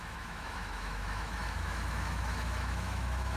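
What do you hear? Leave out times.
JR Kyushu KiHa 220 diesel railcar's engine running as it moves off.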